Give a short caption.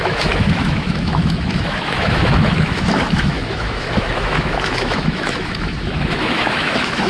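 Water lapping and sloshing against a kayak hull, with light clicks and knocks throughout and some wind on the microphone.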